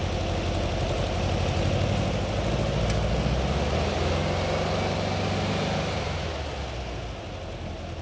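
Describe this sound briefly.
Air-cooled VW flat-four engine with twin carburettors running through a stainless steel extreme-lowered Bug sport muffler.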